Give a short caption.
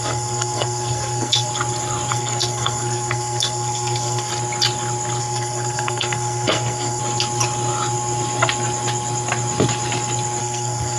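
Close-up eating sounds of fried dried fish (daing) and pancit noodles.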